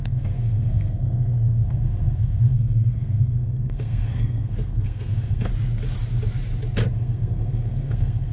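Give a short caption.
Steady low rumble of a car driving slowly, road and engine noise heard from inside the cabin.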